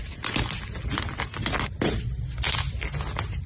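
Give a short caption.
Blocks of dyed reformed gym chalk crumbling and snapping between the fingers over a bowl of chalk powder: an irregular run of sharp crackles and soft crunches.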